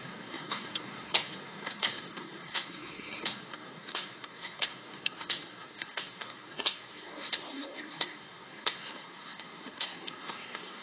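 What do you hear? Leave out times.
Machete chopping the husk of a coconut held in the hand.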